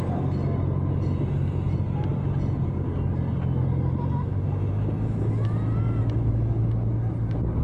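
Small zoo ride train running steadily along with a low engine drone and rolling rumble, heard from its open passenger car. A short burst of noise comes near the end.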